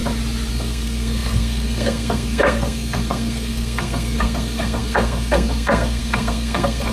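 Knife chopping onion on a slatted bamboo cutting board: irregular sharp taps, several a second, with a loud chop about two and a half seconds in. A faint sizzle of chorizo frying in a pan runs underneath.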